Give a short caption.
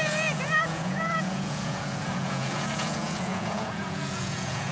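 Engines of several battered stock cars running hard on a dirt track.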